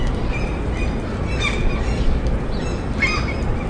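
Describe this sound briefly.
Birds chirping and calling in the trees over a steady low city hum.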